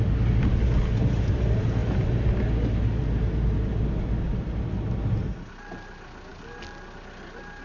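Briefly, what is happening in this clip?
Car engine and road noise heard from inside the moving car, a steady low drone.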